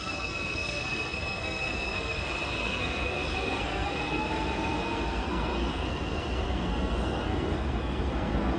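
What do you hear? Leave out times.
New York City subway train pulling out of an underground station: a steady high whine from the traction motors and wheels, with a tone rising in pitch as it speeds up, over a low rumble.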